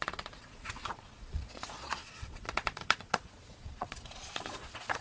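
Picture-book pages being handled and turned: faint paper rustling with scattered soft clicks.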